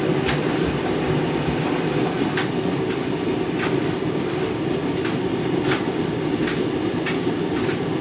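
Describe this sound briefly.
Candy Grand'O Vita 7 kg front-loading washing machine tumbling a half load through rinse water: a steady churning rumble with frequent light irregular clicks.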